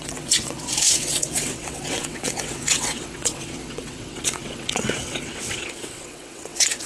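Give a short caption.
A person biting into and chewing toast spread with apple butter: scattered crunches and lip smacking.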